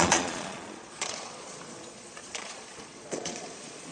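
Broomball play: brooms knocking on the ball, ice and boards, with one loud clattering knock at the start, then three sharp clacks spread through the rest.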